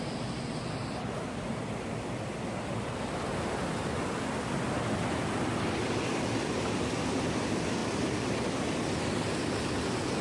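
Whitewater rushing over and between granite boulders in a creek rapid: a loud, steady rush of water that grows a little louder about three seconds in.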